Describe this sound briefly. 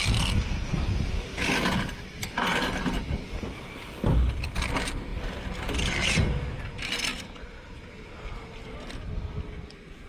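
Metal clinking and rattling of safety gear, carabiners and pulley hardware on a rope course, as a series of separate clicks and knocks.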